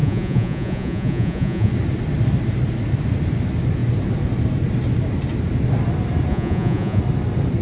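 Steady low drone inside the cabin of a Boeing 787-8 descending on approach: its Rolls-Royce Trent 1000 engines and the rush of air past the fuselage.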